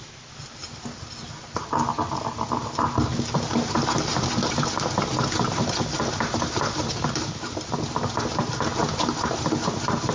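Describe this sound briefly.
A silicone-coated whisk stirring flour into a thick batter in a ceramic bowl.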